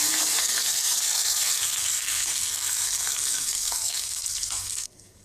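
Tempering of mustard seeds, dried red chillies and curry leaves sizzling in hot coconut oil, with a few scattered pops. It cuts off suddenly near the end.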